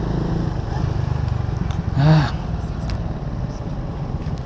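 Euromarvel 130i motorcycle engine running steadily at low speed in town traffic. About two seconds in there is a brief voice-like sound.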